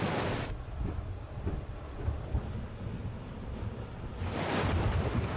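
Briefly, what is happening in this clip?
Wind buffeting the microphone over the rush of water past the hulls of a sailing catamaran under way at about 11 knots.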